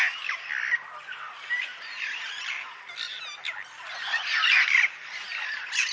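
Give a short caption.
Several birds calling over one another.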